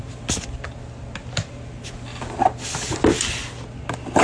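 Trading cards and a cardboard hanger box being handled: a few light taps and clicks, then a louder rustle near the end.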